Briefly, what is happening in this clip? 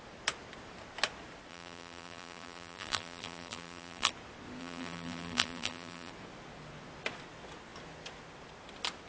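Sharp plastic clicks and snaps at irregular intervals, about twenty in all: the snap-in clips of an HP Chromebook 11 G5's keyboard and palmrest deck letting go as a pry tool works around its edge.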